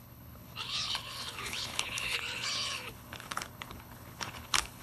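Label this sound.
kitten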